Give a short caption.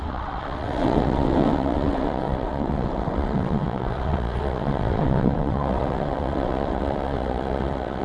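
Water and a rider's body rushing down a fibreglass bowl-and-tube water slide: a continuous rumbling rush of sliding and flowing water, with irregular thumps and splashes as the body knocks against the slide walls.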